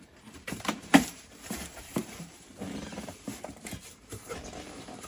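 Cardboard scraping and knocking as a tight-fitting box is worked out of a cardboard shipping box, with a sharp knock just over half a second in.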